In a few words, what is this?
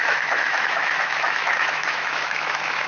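applause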